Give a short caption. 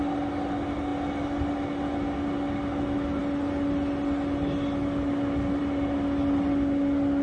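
E235-series electric train running at a steady speed, heard from inside the car: a steady hum over the rumble of the wheels on the rails.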